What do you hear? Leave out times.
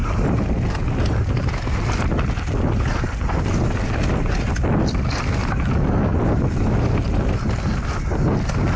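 Wind buffeting an action camera's microphone over the rumble of mountain bike tyres on a rough trail, with constant small knocks and rattles from the bike.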